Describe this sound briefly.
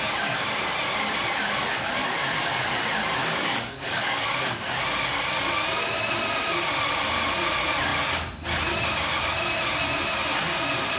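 Cordless drill boring into a thick high-density polyethylene board, running steadily under load with a few brief stops, drilling shallow holes so the board seats on the cart's posts.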